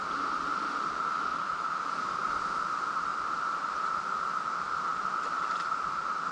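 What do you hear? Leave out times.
Chorus of Brood X periodical cicadas (17-year cicadas), a steady, unbroken high drone held at one pitch.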